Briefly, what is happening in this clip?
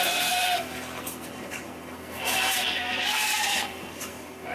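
Weanling lambs bleating, about four loud wavering calls, some overlapping. Freshly weaned lambs are this vocal because they are unhappy at being parted from the ewes.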